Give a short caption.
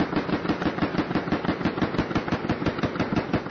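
A full-auto Glock 17 9 mm pistol fed from an oversized drum magazine fires long continuous bursts.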